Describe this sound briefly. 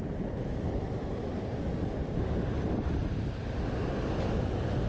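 Wind buffeting the action camera's microphone as a steady low rumble, with surf washing over the rocks beneath it.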